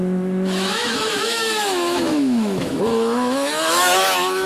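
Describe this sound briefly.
Rally and hillclimb competition cars driven hard through tight bends one after another, engines revving high and dropping sharply with each gear change and lift, with some tire squeal.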